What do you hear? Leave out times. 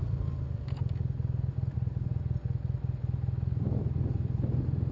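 Yamaha TDM 850 parallel-twin engine running at low town speed, its low engine note stepping up and down with throttle and gear changes.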